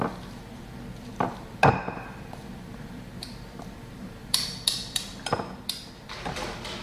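Kitchen utensils and dishes knocking and clinking, among them a spatula against a glass mixing bowl. A few sharp taps come in the first half, the loudest about one and a half seconds in, then a quick run of ringing clinks about four and a half to five and a half seconds in.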